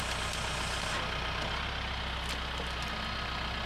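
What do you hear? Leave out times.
TYM T654 tractor's diesel engine running steadily under loader work.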